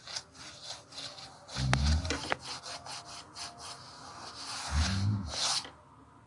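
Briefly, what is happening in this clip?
Scratchy rubbing and rustling in short bursts, with three soft low thuds spread through it.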